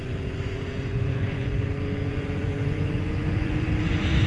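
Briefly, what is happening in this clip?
Honda CBR600RR's inline-four engine running under heavy wind rush on the microphone.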